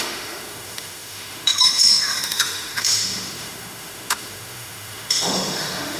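Light metallic clinks and short high-pitched ringing tones, several times, from a metal holy-water sprinkler being handled and shaken during an aspersion. A short rushing noise comes about five seconds in.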